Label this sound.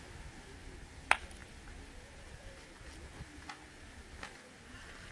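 gateball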